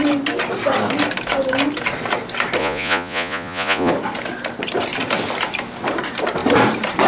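A hand stirring and squishing homemade glue-and-borax slime in a plastic bucket, making scattered small clicks and taps, with one louder knock about six and a half seconds in; children's voices murmur quietly in the room.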